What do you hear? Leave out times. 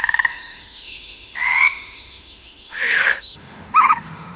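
Green water frog croaking.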